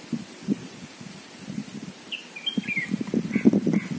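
A small bird calls a few short, quick chirps starting about halfway in, over low knocks and rustling close by that grow louder near the end.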